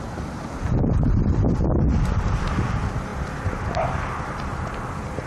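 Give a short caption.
Wind buffeting the microphone as a low rumble.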